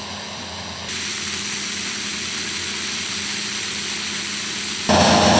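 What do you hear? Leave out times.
Snowmaking guns blasting a steady, loud rushing hiss of compressed air and water spray.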